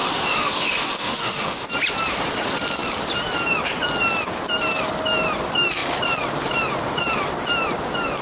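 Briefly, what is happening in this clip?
A flock of house sparrows chirping.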